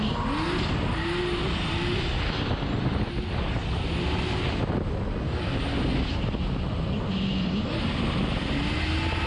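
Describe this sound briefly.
Nissan Skyline R32 drift car's engine revving hard.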